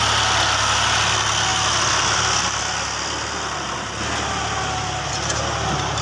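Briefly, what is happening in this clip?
Fiat 480 tractor's three-cylinder diesel engine running steadily while it pulls a cultivator through the soil.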